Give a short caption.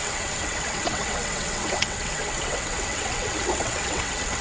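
Water running steadily through a culvert into a canal: an even, unbroken trickling rush.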